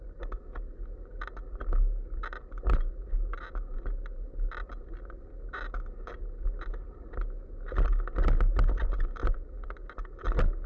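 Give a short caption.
Bicycle ride noise heard through a bike-mounted action camera: a steady stream of rattling and clicking from the bike and camera mount shaking over the asphalt, over a low rumble.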